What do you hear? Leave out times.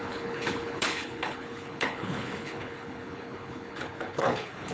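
Scattered clicks and knocks of a Ricoh MP 201 copier's plastic panels being handled.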